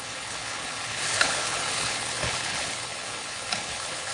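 Sweet potato leaves sizzling in hot oil in a frying pan as they are tossed with chopsticks, with a couple of light clicks of the chopsticks against the pan.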